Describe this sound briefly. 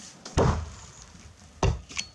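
Helko Werk Tasmanian felling axe chopping into a standing tree trunk.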